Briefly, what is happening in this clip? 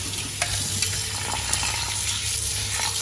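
Tap water pouring onto rice in a stainless steel mesh strainer, a steady hiss, while a hand stirs and rubs the wet grains, adding a few small clicks.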